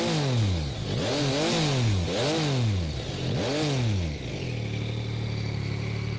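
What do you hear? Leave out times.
2022 Yamaha XSR900's 890 cc inline three-cylinder engine revved by hand at standstill: a quick run of throttle blips, each rising and falling in pitch.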